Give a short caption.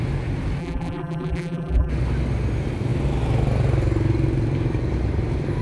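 Steady low rumble of motorbike engines and road noise in busy city street traffic, heard from a moving vehicle.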